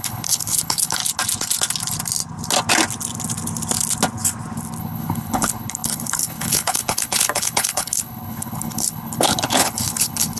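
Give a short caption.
Toy guns clattering and knocking together as they are rummaged through and pulled out of a cardboard box, in repeated clusters of rattles, clicks and scrapes.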